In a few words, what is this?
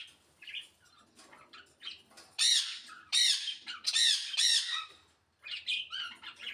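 parrot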